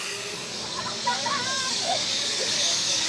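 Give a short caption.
Zipline trolley running along a steel cable.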